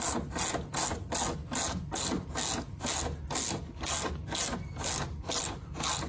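Small hand ratchet with an extension being swung back and forth to snug a camber plate bolt, its pawl clicking on each stroke. The strokes come in a steady rhythm of a little over two a second and stop near the end.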